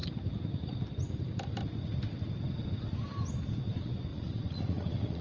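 Outdoor lakeside ambience: a steady low rumble under two thin, steady high tones, with a short rising chirp three times, about two seconds apart, and a few faint clicks early on.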